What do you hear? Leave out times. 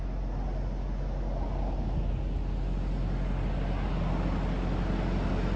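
A semi-truck's diesel engine idling with a steady low drone, mixed with highway traffic passing close by.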